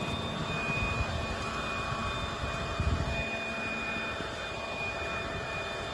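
Leaf blower running steadily with a high whine over a rush of air, blasting burning leaf litter at the fire's edge back into the burnt ground to put the flames out.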